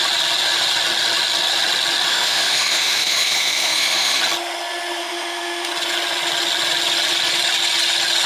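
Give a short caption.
Battery-powered Black & Decker drill running with its bit grinding into the muffler's end cap to drill out the exhaust baffle: a steady motor whine over a grinding rasp.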